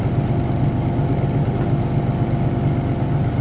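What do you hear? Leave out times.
A motor-driven machine running steadily: a constant low drone with a thin steady whine on top.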